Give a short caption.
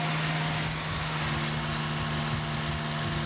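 Atlas hydraulic excavator's diesel engine running steadily under work, its pitch and load shifting now and then as the boom and beet grab move.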